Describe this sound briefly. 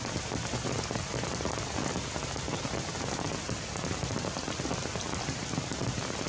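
Heavy rain falling steadily on tree foliage, a dense patter of drops that holds at a constant level.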